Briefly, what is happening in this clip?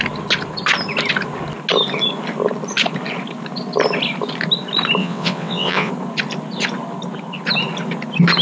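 Songbirds chirping and calling throughout, over a faint steady tone, with many sharp short clicks.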